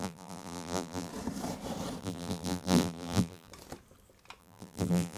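Utility knife slitting the packing tape and cardboard along the top of a box: a run of irregular scratchy strokes, then a few softer scrapes about two seconds later.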